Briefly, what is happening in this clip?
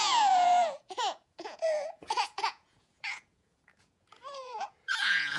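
A baby giggling and laughing in short, high-pitched bursts.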